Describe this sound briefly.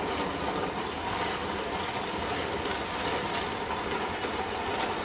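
Heavy Volvo truck hauling a large dump trailer on a dirt haul road, a steady mix of engine and running-gear noise.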